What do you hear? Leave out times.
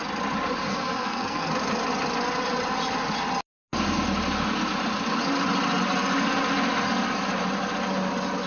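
Tractor diesel engine running steadily under load as it pulls a rear leveling blade through wet soil.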